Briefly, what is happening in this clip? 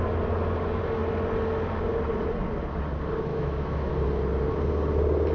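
Jeep Renegade driving, its engine and tyres making a steady low drone. A humming tone in it dips and rises a little in pitch with engine speed a few times.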